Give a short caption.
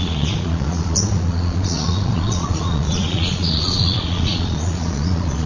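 Birds chirping.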